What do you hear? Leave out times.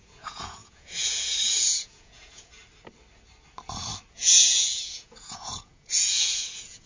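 A person making snoring sounds.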